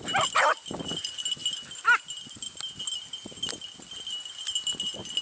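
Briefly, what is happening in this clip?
A pack of beagles baying on a rabbit's trail, many hound voices overlapping in a running chorus.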